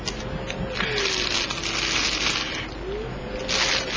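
Plastic packaging crinkling in bursts as it is handled, with a faint tone in the background that slowly rises and falls in pitch.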